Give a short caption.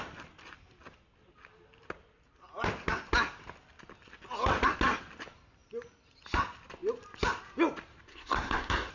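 Boxing gloves striking focus mitts: sharp slaps, singly or in quick combinations of two to four, with pauses between.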